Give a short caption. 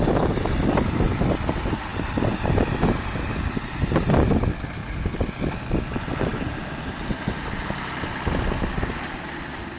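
Renault 155.54 tractor's turbocharged diesel engine running while it pulls a reversible plough through a field.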